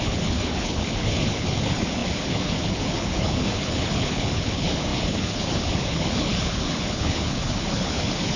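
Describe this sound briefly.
Waterfall water rushing through a narrow rock chute and pouring over the brink of Basaseachi Falls, a steady, even rush.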